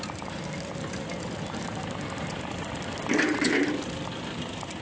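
Steady rumble and wind noise from riding a bicycle over interlocking paving stones, with a brief louder sound about three and a half seconds in.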